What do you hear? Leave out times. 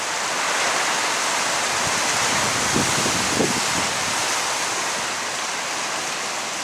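Heavy rain pouring steadily onto corrugated metal sheet roofs and trees, a dense even hiss.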